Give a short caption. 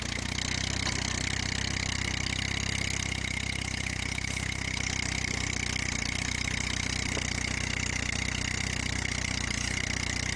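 The four-cylinder engine of a 1946 Case VAC tractor running steadily as the tractor drives along.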